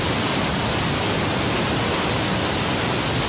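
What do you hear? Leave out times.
Typhoon wind and driving rain.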